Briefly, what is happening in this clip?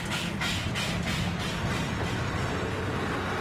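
A train of steam locomotives and a diesel locomotive passing slowly at close range: a steady rumble of wheels and running gear on the rails.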